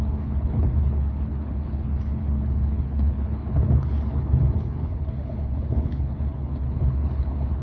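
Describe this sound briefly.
Steady road noise heard from inside a moving car on a freeway: a low rumble of tyres and engine with a steady low hum.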